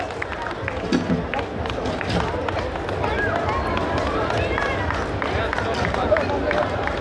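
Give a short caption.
Audience clapping in scattered, uneven claps, with crowd chatter underneath.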